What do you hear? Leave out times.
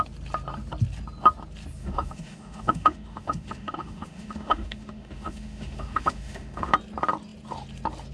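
New spin-on oil filter being turned on by hand on a MerCruiser 3.0 engine.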